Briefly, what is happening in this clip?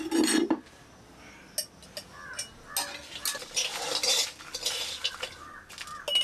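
A metal spoon scrapes chicken pickle out of a black wok and clinks against a glass jar as the jar is filled. It is a long run of scrapes and sharp clinks, many of them with a short ringing ping from the glass.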